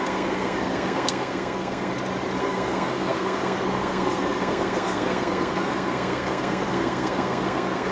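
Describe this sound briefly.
Steady flight-deck noise of a McDonnell Douglas DC-9-14 in its climb after takeoff: a constant rush of air and air-conditioning hiss over a low, even engine hum with a faint steady whine.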